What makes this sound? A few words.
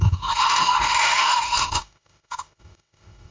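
marble run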